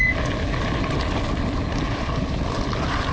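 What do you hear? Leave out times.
Wind rushing over the microphone and knobby mountain-bike tyres rumbling over gravel and grass track while riding at speed.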